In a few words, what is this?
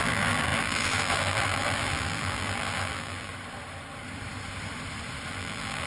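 wind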